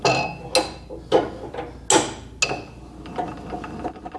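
The crank hand wheel of a Hammer A3-41 jointer-planer being turned to raise the planer bed. Several separate clicks and knocks come first, the loudest about two seconds in. From about three seconds in there is a fast, even ticking as the wheel is cranked steadily.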